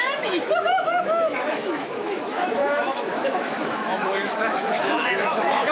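Crowd chatter: many people talking at once, with no single voice standing out, at a steady loud level.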